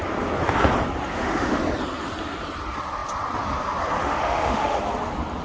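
Cars passing on the road beside the sidewalk, their tyre noise swelling about half a second in and again near the end, over wind rumble on the microphone.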